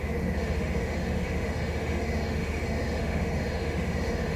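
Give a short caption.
A constant low mechanical hum over a steady rush of noise, unchanging throughout.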